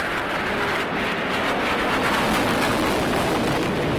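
Fighter jet flying past, its engine noise loud and steady, swelling slightly to a peak about two to three seconds in.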